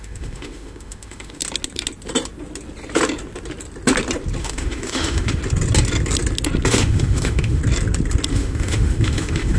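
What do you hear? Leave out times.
Wind rushing over a handlebar-mounted microphone and low rumble of tyres on the road while riding.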